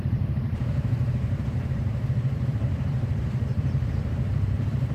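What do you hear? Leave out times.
Motorcycle engines idling in stopped traffic.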